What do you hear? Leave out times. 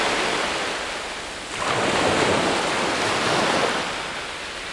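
Ocean surf.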